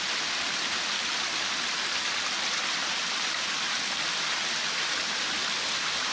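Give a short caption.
Water rushing steadily through a field drainage ditch, a culvert pipe running at full capacity after a beaver-dam clog has been pulled from it.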